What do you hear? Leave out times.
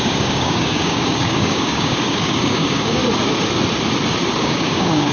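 Waterfall: a loud, steady rush of falling water, with faint voices under it now and then.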